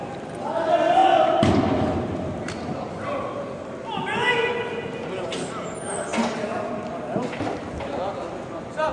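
Players and spectators shouting during an indoor lacrosse game in a large hall, with a sharp thud about one and a half seconds in and a few lighter knocks after it.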